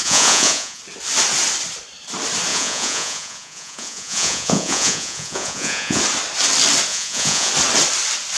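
Plastic packing bags and air cushions crinkling and rustling in irregular bursts as they are pulled out of a cardboard box.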